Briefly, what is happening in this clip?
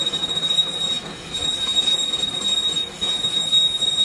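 A power tool working metal: a steady high-pitched whine over a rasping noise.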